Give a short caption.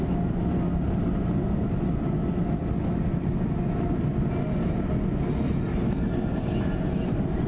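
Cabin noise of a Subaru Vivio kei car held flat out near its top speed: the small 658 cc four-cylinder engine running at high revs under a loud, steady wash of wind and road noise while the car slowly gains speed.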